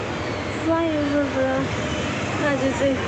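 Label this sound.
traffic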